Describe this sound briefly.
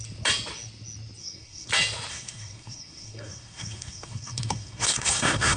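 Hand saw cutting through a wooden branch in quick back-and-forth strokes.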